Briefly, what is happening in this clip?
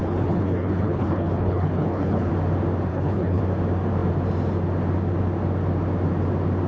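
Steady cabin noise of a Boeing 717 in flight: the even drone of its tail-mounted Rolls-Royce BR715 turbofans mixed with rushing airflow, with a strong low hum underneath.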